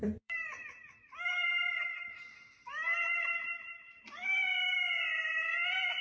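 A calico cat meowing into a toy karaoke microphone, its voice coming back through the microphone's built-in speaker: four long, drawn-out meows one after another, the last the longest.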